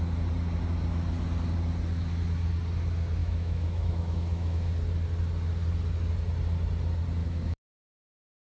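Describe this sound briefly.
A light aircraft's piston engine and propeller droning steadily, heard from inside the cabin.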